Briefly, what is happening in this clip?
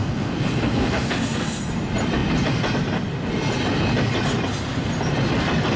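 Freight train cars rolling past, a steady rumble with wheel clatter over the rail joints.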